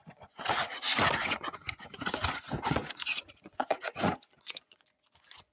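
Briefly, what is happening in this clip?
A trading-card box being cut open with a utility knife and its cardboard and plastic wrap torn away, in irregular ripping and scraping strokes.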